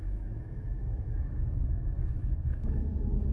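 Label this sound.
traffic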